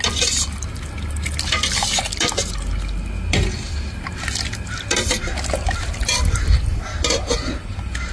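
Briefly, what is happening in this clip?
A metal ladle scraping and clinking against a metal saucepan as chile sauce is ladled into a large aluminium stockpot of boiling menudo, with many short irregular clicks and scrapes over a low steady rumble.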